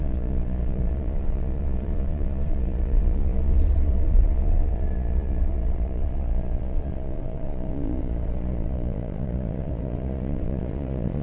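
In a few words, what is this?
truck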